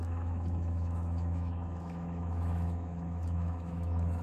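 A steady low hum from a running engine or motor, with one brief click near the end.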